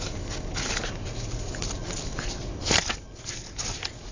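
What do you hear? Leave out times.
Paper crinkling and rustling as a dog chews and tugs at a sheet of paper held in its mouth: irregular crisp crackles.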